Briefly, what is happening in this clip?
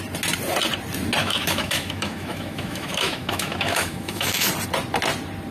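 Irregular clicks and knocks of hands refitting parts in an open metal amplifier chassis, seating the circuit board and pushing a ribbon-cable connector into place.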